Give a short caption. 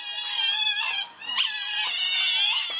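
Asian small-clawed otter squealing.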